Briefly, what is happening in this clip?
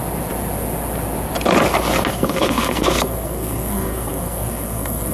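Yellow plastic measuring cup scooping baking soda from a bag and tapping it out onto paper plates: three short bouts of rustling and light clicks.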